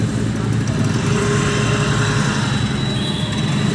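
Steady low rumble of road traffic heard from inside a car cabin, with the car's engine idling while stopped in traffic. A faint thin tone rises out of it for about a second in the middle.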